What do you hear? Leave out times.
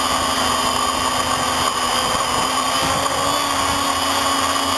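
Multirotor drone's electric motors and propellers running steadily, several high whining tones over a hiss, as picked up by the camera mounted on the drone.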